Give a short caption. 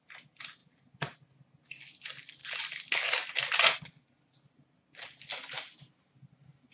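Foil wrapper of an Upper Deck hockey card pack crinkling and tearing as it is ripped open by hand. It comes in short rustles.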